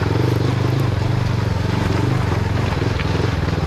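Motorcycle engine running at a steady pitch with a fast, even pulse as the bike rides slowly onto a short rocky section of trail.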